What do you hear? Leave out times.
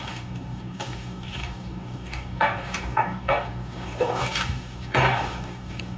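Metal spoon tapping the back of an upturned plastic ice cube tray mould on a metal baking sheet, to loosen the bath bombs inside. A few scattered knocks and rustles come first, with one sharper knock.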